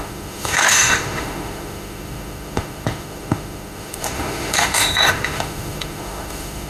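Metal hand tools clicking and clinking as a ratcheting wrench works a CV-boot tool clamped on a Cummins ISX VGT turbo air actuator. A louder metallic rattle comes about half a second in, a few single ticks follow, and a cluster of clinks comes about four and a half seconds in.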